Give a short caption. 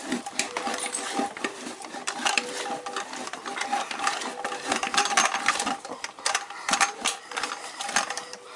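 Tubing cutter being turned around a brass drain tailpiece: rapid scraping and clicking as the wheel scores the metal, with the tube ringing steadily underneath.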